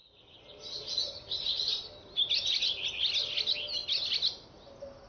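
Small birds chirping, a dense run of quick high twittering notes that fades in, carries on for a few seconds and fades away near the end.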